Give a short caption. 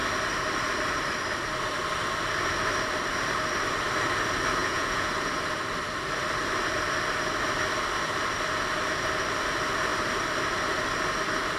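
Piaggio Beverly 500 scooter's single-cylinder engine droning at a steady cruise, mixed with a constant rush of wind on a helmet-mounted camera's microphone.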